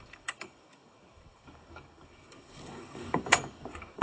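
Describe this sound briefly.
Rope being hauled through a loop and cinched down at a sailboat's deck rail to lash an inflatable dinghy: scattered knocks and clicks.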